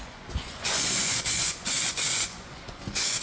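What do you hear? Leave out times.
Würth aerosol spray can spraying paint in a series of short hissing bursts, with brief pauses between passes.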